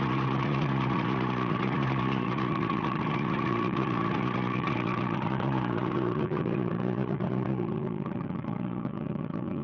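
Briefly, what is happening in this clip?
1997 Johnson 115 V4 two-stroke outboard motor running steadily, its pitch wavering slightly up and down.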